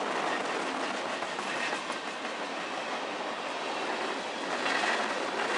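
Freight train of tank cars rolling past close by, steel wheels running on the rails, in heavy rain.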